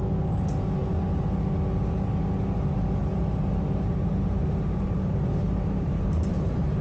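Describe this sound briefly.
Steady low rumble of a moving city bus heard from inside the cabin: engine and road noise with a steady hum running over it.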